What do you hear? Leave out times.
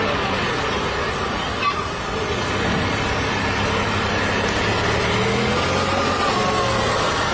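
A car engine revving, its pitch rising and falling, in sections that start and stop abruptly, with quieter engine running between them.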